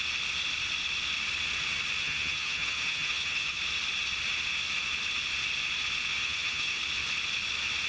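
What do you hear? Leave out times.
Steady, unchanging rush of airflow and engine drone of a light aircraft in level flight, heard through a camera mounted on the wing.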